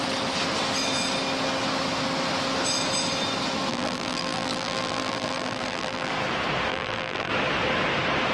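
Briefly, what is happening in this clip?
Automatic car wash running: a loud, steady rushing noise of spray and machinery over a low mechanical hum.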